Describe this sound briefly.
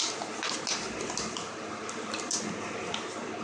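Light plastic clicks and crinkles from hands handling a SanDisk SSD Plus drive's plastic packaging and picking at its sticker.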